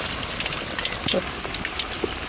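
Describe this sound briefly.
Battered chicken wings deep-frying in hot oil in a karahi: a loud, crackling sizzle.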